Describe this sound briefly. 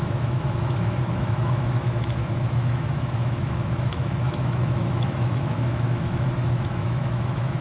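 A steady low rumble, unbroken and even in level, with a few faint ticks scattered through it.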